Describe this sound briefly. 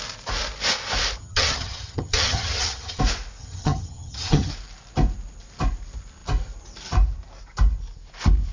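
Woven bamboo winnowing tray being tossed and shaken in a steady rhythm.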